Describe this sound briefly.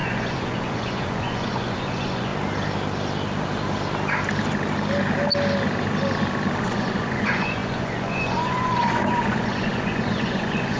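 Steady hiss and hum from the nestbox microphone, with faint bird calls from outside.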